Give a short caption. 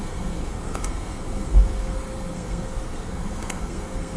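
Typing on a computer keyboard: irregular short runs of key clicks, mixed with dull low thumps.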